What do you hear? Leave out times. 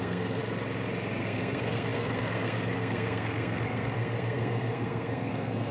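Hyundai petrol lawn mower engine running steadily as the mower is pushed across the grass.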